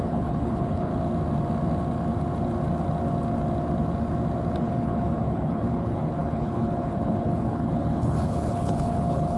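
A steady engine drone: a constant low rumble with an even, unchanging hum over it.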